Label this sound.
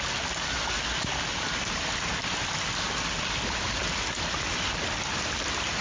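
RC car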